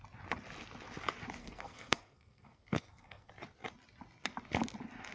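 Plastic courier bag and bubble wrap being handled and pulled open: crinkling rustle with irregular sharp crackles and clicks, the sharpest a snap about one and a half seconds in.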